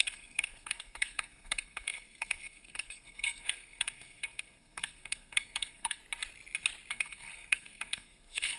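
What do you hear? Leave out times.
Hockey stick blade tapping a green biscuit (off-ice plastic puck) back and forth on asphalt while stickhandling.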